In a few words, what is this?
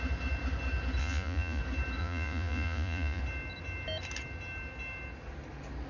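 train horn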